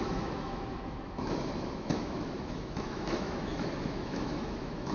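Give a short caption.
A steady low rumble.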